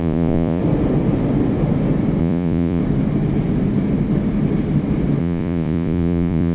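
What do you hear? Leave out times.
Moscow Metro 81-765 "Moskva-2019" train running between stations, heard from inside the carriage: a steady, low running noise of wheels and traction drive that holds even throughout.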